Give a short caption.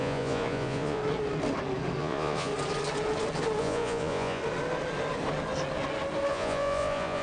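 Subaru Impreza 555 Group A rally car's turbocharged flat-four engine heard from inside the cabin at speed.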